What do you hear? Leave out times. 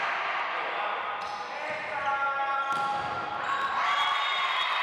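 Volleyball being played in a large gym: voices of players and spectators calling and shouting, cut by a handful of sharp slaps of the ball being hit and bouncing.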